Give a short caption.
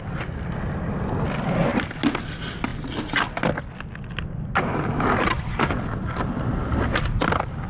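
Skateboard wheels rolling on asphalt, the rumble swelling as he pushes and rides. Over it, repeated sharp wooden clacks of the tail popping and the board landing or slapping down as flatground tricks are tried, many times, some in quick pairs.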